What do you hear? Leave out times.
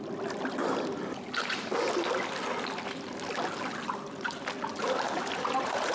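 Pool water splashing and sloshing as a swimmer kicks and strokes on his back in the lifesaving backstroke, with irregular sharp splashes over a steady wash of moving water.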